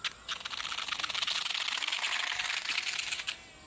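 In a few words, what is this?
RC airplane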